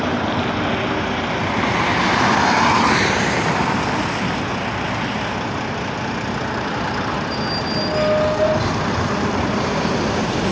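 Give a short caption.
Road traffic noise with a heavy truck engine running at slow speed.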